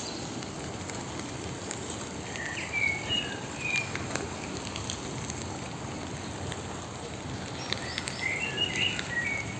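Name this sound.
bird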